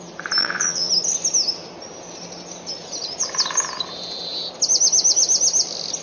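Birdsong: several birds chirping and calling with short high slurred notes, two short buzzy calls, and a fast run of about ten repeated notes about five seconds in, over a faint steady hiss.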